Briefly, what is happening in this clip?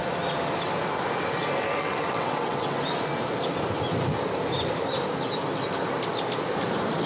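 Countryside ambience: a steady background hiss with many short, high chirps scattered throughout, and a few faint thin tones now and then.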